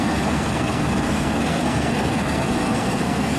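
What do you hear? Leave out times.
4YL-5 combine harvester running under load while cutting and threshing sorghum: a steady, loud drone of its 160-horsepower Yuchai diesel engine and threshing machinery.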